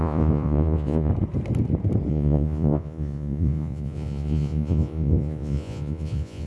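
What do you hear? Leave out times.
Steady wind rushing over the microphone of a phone mounted on a moving electric bike, mixed with road noise from the ride.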